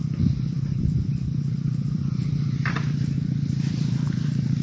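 A small engine running steadily with a low drone, with a brief rustle about two and a half seconds in and another near the end.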